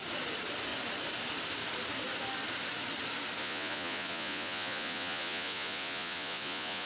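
Heavy rain pouring down, a steady, dense hiss that does not let up.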